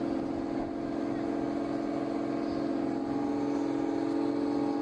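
Fishing boat's engine and deck machinery running steadily during net hauling: an even drone with a regular low throb about three times a second.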